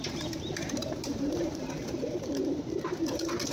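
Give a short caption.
A large flock of domestic pigeons cooing continuously, with wings flapping at times.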